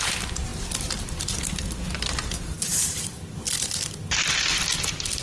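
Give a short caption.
Parchment paper rustling and crinkling under the dough as a metal bench scraper is pressed down through it, with light irregular taps.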